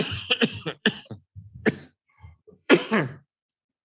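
A man coughing repeatedly, a run of short harsh coughs in the first second and a half, then single coughs about two and three seconds in.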